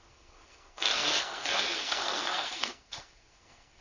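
A person blowing a runny nose into a tissue: one hard blow of about two seconds, starting about a second in.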